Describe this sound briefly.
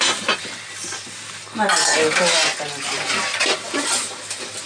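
Metal pots, lids and ladles clanking and scraping in frequent sharp knocks, some briefly ringing, over a steady hiss of food frying in a pot.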